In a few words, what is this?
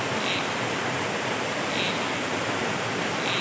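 stream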